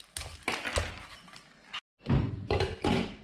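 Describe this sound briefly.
Packaging crinkling and plain biscuits being crushed, with many small cracks and rustles.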